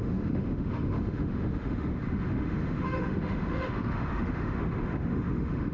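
A car driving on a city road, with a steady rumble of road and wind noise. A vehicle horn gives short toots about half a second in and three quick toots around the middle.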